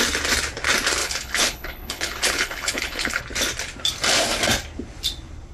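A small plastic bag of metal cable lugs being handled: the bag crinkles and the small metal parts clink together. It goes quiet about five seconds in, with one sharp click near the end.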